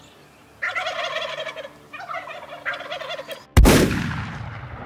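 Wild turkey tom gobbling several times in quick succession. About four seconds in, a single shotgun blast goes off, much louder than the gobbles, and its echo fades away.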